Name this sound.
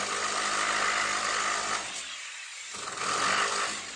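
rotary hammer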